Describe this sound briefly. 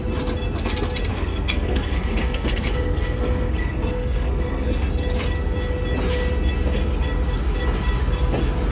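Passenger train cars rolling slowly past close by, steel wheels running on the rails with a steady, thin squeal from the wheels and occasional clicks.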